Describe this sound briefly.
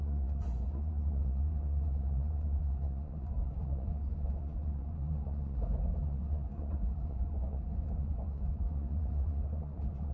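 A passenger train running at speed, heard from inside the carriage.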